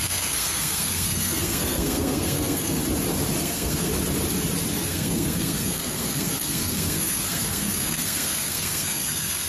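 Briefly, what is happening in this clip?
Heavy rain pouring steadily onto a concrete terrace.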